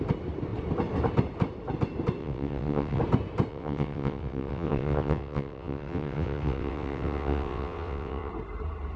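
Steel wheels of a passing rake of Indian Railways passenger coaches clattering over the rail joints in a rapid run of clicks. About five and a half seconds in, as the last coach goes by, the clicks thin out into a steadier rumble as the train moves away.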